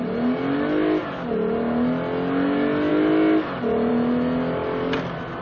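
Lexus IS 350 F Sport's 3.5-litre V6 at full-throttle acceleration from a launch, heard from the cabin: the engine note climbs in pitch, drops sharply at two upshifts about one and three and a half seconds in, climbs again, then falls away as the throttle lifts near the end.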